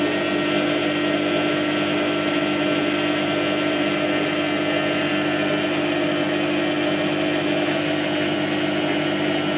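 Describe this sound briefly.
Hotpoint Aquarius WMF720P washing machine spinning its drum at a steady speed, its motor giving an even whine with several steady tones.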